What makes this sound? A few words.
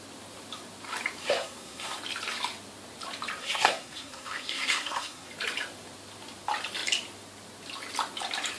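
water splashing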